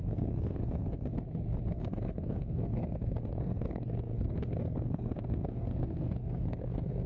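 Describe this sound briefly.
Indian cruiser motorcycle's V-twin engine running at a steady cruising speed, mixed with heavy wind rumble on the rider-mounted microphone.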